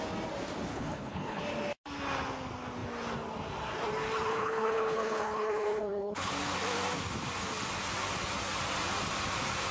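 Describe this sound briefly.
Caparo T1's V8 engine revving hard under acceleration. Its pitch climbs and drops back again and again as it shifts up through the gears, across several clips joined by abrupt cuts.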